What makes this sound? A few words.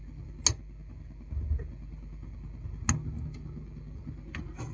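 metal case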